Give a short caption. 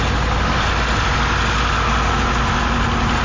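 Two Oliver tractors' diesel engines idling steadily together.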